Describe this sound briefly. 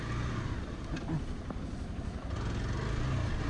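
Motorcycle engine running steadily at low revs as the bike crawls over a muddy, rocky track, with a few brief knocks from the rough ground.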